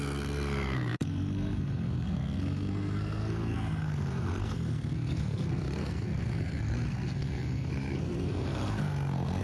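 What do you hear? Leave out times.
Pit bike engines running and revving during a race, the pitch rising and falling with the throttle.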